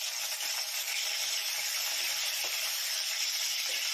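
Chopped garlic sizzling in hot oil in a steel kadai, a steady frying hiss, with a few light scrapes and taps of a steel spatula stirring it.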